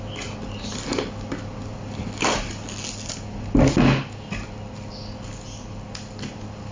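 Plastic cling wrap rustling and crinkling as it is stretched over a metal baking tray of dough, with two heavy thumps in quick succession about three and a half seconds in.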